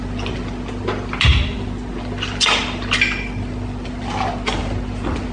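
Eating sounds: wet mouth smacks and sucking as fried chicken is sucked off the bone and fingers are licked clean. There are a few sharp smacks, the loudest about one and a half and two and a half seconds in, over a faint steady hum.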